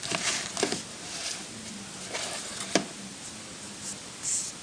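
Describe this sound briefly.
Plastic DVD cases on a shelf being handled: scattered clicks, taps and some scraping as a hand touches and pushes along the row.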